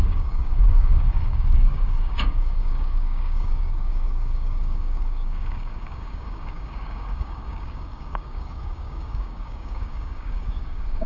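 Wind buffeting an action camera's microphone: a gusting low rumble that eases about five and a half seconds in. A sharp click sounds about two seconds in, and another about seven and a half seconds in.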